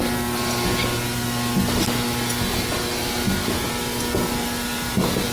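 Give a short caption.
A steady electrical hum, with a few soft knocks scattered through it.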